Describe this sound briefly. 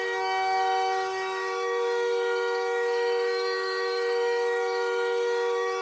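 Airchime K3HA three-chime air horn sounding as a hockey goal horn, one long steady chord held without a break: the signal that the home team has scored.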